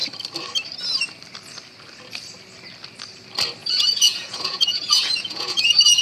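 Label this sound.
hand pump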